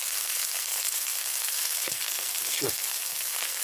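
Chicken sizzling on hot cooking stones: a steady frying hiss with fine crackling throughout.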